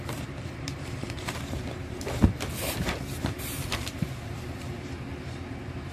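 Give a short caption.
Paper gift bags being handled and shifted: intermittent rustles and light knocks, a handful of times, over a steady low hum.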